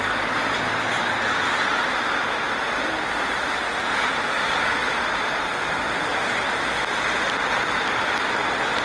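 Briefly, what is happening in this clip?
Steady rain hiss on a wet street, with cars driving past on the wet road and their tyres swishing through the water.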